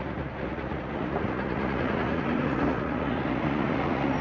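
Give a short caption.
Street traffic noise at an intersection, dominated by a large vehicle idling close alongside.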